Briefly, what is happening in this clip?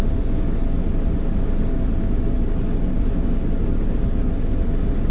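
Automatic drive-through car wash machinery running around a vehicle: a steady, loud, low rumble with a constant hum.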